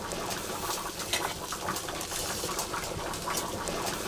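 Potatoes and meat cooking in a pan on a stove, with a steady sizzling and bubbling full of fine crackles.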